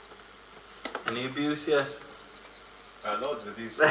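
A man's voice, quiet and indistinct, in two short stretches, over a light metallic jingling.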